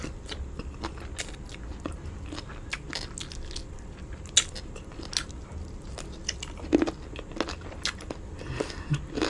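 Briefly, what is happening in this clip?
Close-miked chewing and biting of someone eating chicken drumstick and rice with palava sauce by hand: irregular wet smacks and sharp mouth clicks.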